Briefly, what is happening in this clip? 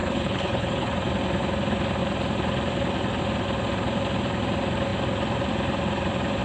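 Engine of a pickup truck loaded with oil palm fruit bunches, running steadily while the truck is stuck in deep mud.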